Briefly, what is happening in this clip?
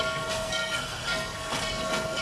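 Norfolk & Western J-class No. 611 steam locomotive sounding two long blasts on its steam whistle.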